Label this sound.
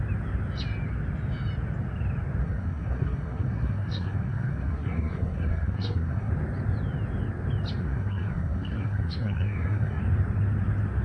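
birds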